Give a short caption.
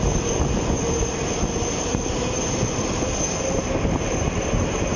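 Madrid Metro train running at speed through a tunnel, heard from aboard.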